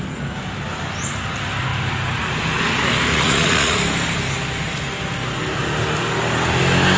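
Distant engine noise: a steady low drone with hiss, swelling slightly about halfway through and again near the end.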